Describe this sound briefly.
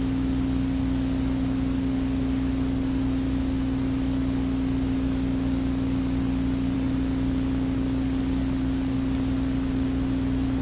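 A steady single-pitched tone, low-mid and unchanging, held throughout over an even background hiss.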